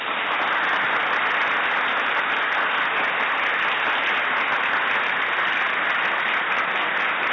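Loud, steady applause that starts abruptly and holds at an even level.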